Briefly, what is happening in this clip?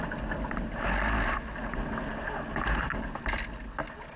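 Water splashing and slapping against the hull of a sailing dinghy under way, in irregular bursts over a steady hiss of water and wind.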